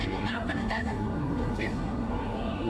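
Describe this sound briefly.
Steady road and engine noise inside a moving car's cabin.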